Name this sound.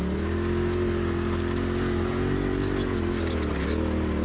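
UTV engine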